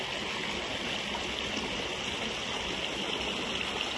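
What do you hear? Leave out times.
Shallow mountain stream flowing over stones.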